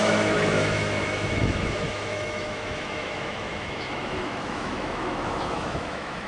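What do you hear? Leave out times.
Vehicle noise passing by.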